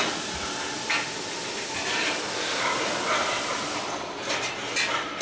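Steady workshop hiss with several sharp knocks and bumps from metal parts of the aircraft's fuselage framework being worked into place, clustered more thickly near the end.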